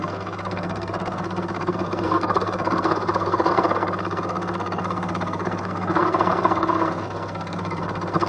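Milling machine running with a flat-bottomed endmill radial-milling a metal workpiece: a steady motor hum under the noise of the cutter taking metal. The cutting gets louder twice, about two to four seconds in and again around six to seven seconds.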